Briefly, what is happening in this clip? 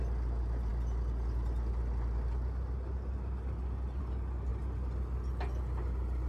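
Engine of an old cable-operated power shovel running steadily.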